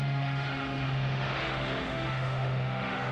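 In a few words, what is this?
propeller aircraft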